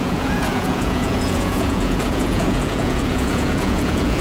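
Diesel engine of a Mitsubishi Fuso garbage truck running close by, a steady low rumble.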